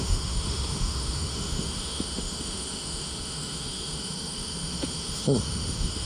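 Steady chorus of insects, several shrill unbroken tones layered together, over a low rumble. Near the end a louder rush of noise comes in and cuts off suddenly.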